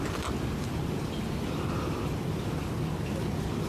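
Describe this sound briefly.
Carrots being pulled up out of loose garden soil by their leafy tops: a scattered series of short, crisp snaps and rustles, about ten in all and irregularly spaced.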